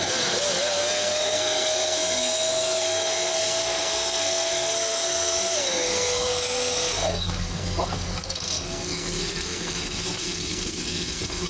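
Electric blender running, blending cooked tomatillos for salsa: a steady motor whine that drops in pitch about five and a half seconds in and cuts off about a second later. A lower hum and a few clicks follow.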